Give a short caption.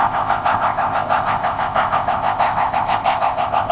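Blue Line HO-scale model of Frisco steam locomotive #1630 running with its passenger cars on the layout track: a steady, fast rhythmic mechanical clatter.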